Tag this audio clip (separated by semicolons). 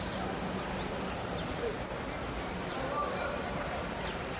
ambient; ambiente; birds; burburinho; buzz; carros; cars; cidade; city; day; dia; field-recording; moto; motorcycle; noise; passaros; rua; ruido; street; traffic